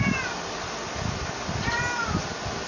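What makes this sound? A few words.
cat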